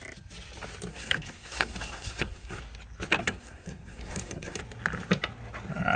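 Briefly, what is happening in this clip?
Irregular clicks, taps and knocks of gloved hands and tools handling parts at a car's fuel pump access opening.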